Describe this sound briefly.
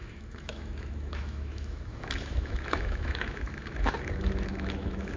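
Footsteps on a debris-strewn concrete path, with irregular short crunches and clicks over a low rumble.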